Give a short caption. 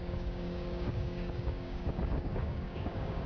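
Boat motor running steadily as the boat moves across the lake, with wind buffeting the microphone and a rushing noise of air and water.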